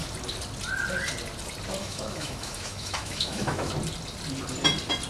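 Steady trickling or splashing water, with a short rising bird chirp about a second in and a few sharp chirps or clicks near the end.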